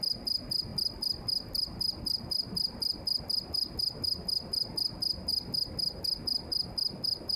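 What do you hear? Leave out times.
Black field cricket singing from inside a metal pipe.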